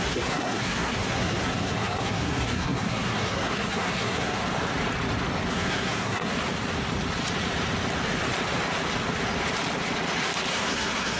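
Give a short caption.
Steady rush of open sea water with wind buffeting the microphone, broken by a few faint brief clicks.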